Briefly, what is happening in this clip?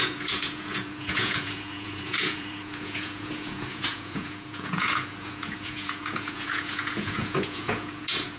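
Sharp clicks and clatter of a vintage Märklin H0 model locomotive, tender and coaches being set by hand onto metal track and coupled together, in irregular bursts.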